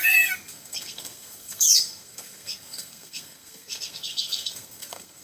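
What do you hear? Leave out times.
Caged male greater green leafbird (cucak ijo) singing in loud separate phrases: arching whistled calls, steep falling whistles, a quick trill and a run of short notes, the varied mix of borrowed phrases the bird is kept for.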